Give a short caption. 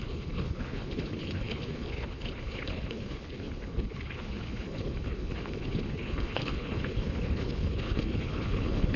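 Mountain bike riding over dirt singletrack: a continuous low rumble of wind on the microphone and tyres rolling over dirt and leaves, with a few clicks and rattles from the bike.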